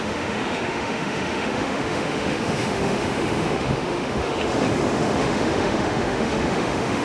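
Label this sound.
ocean surf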